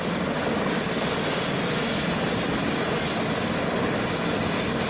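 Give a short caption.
Airbus EC145 T2 helicopter running on the pad, its twin turboshaft engines, main rotor and Fenestron tail rotor turning. A loud, steady turbine and rotor noise with a faint whine, unchanging throughout.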